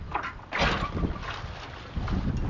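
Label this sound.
wind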